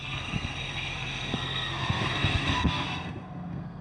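Log skidder's chained front wheel screeching as the machine rolls, with scattered knocks, over the diesel engine's steady running; the screech cuts off about three seconds in, leaving the engine. The screech is taken for a failing front wheel bearing at the end of the axle housing.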